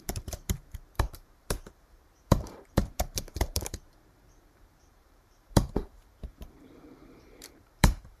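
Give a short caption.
Typing on a computer keyboard: bursts of quick key clicks separated by short pauses.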